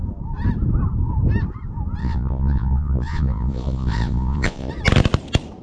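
Snow geese honking, many short high calls overlapping, then about five seconds in a quick volley of six or so shotgun blasts in just over a second as the hunters open fire on the geese.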